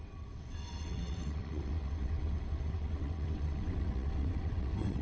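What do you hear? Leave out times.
Freight train passing.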